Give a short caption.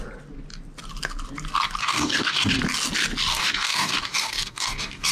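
Pomsky puppy chewing crunchy Cheetos Paws cheese puffs close up.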